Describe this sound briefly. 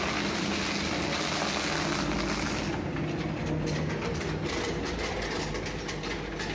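Corrugated-box shredder with two electric motors running, its cutter shafts turning with a steady hum and rapid clatter.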